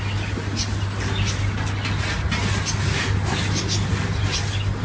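Paintbrush strokes spreading wet primer over a tractor's sheet-metal bonnet: faint, irregular scratchy brushing, over a steady low hum.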